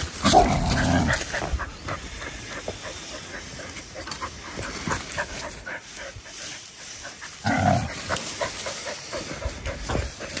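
Two dogs squabbling over a bone: one gives a short, low vocal sound about half a second in and again about eight seconds in, with panting and scuffling in grass and dry leaves between.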